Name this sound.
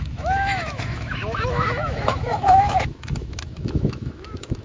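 children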